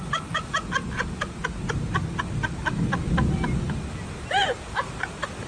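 High-pitched, breathless laughter: a squeal, then a fast run of short 'ha' sounds that slow and fade, starting up again with another squeal about four and a half seconds in. A low rumble of wind or handling noise on the microphone comes in near the end.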